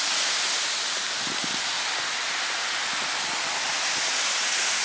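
Steady rush of city road traffic in the background.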